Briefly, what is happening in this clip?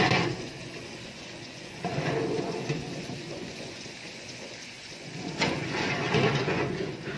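Tray of sliced chips baking in a hot oven, giving a steady sizzling hiss.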